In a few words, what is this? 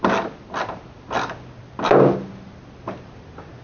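ratchet wrench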